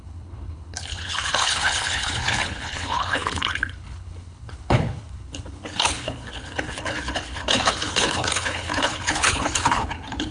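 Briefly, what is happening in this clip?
Kitchen preparation sounds: a utensil stirring and scraping in a bowl in several bouts, with sharp clinks of metal against the dish.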